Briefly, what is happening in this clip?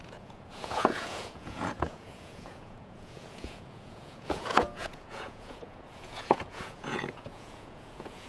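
Kitchen knife cutting bell peppers on a wooden cutting board: irregular sharp knocks of the blade hitting the board, in short runs with pauses between.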